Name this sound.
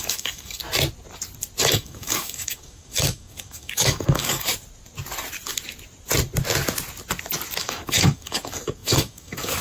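slime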